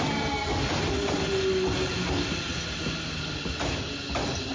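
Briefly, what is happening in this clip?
JR Kyushu Series 305 electric train rolling slowly past a platform, its wheels clacking over rail joints in pairs that come further and further apart as it slows. Early on there is a faint whine from its Toshiba IGBT VVVF inverter and permanent-magnet motors, falling in pitch.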